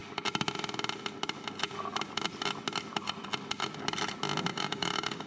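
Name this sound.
welder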